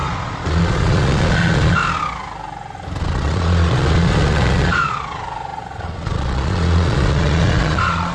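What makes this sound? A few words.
tractor engine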